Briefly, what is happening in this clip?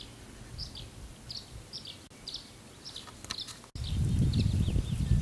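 Gusty wind buffeting the microphone, with many short high bird chirps scattered throughout.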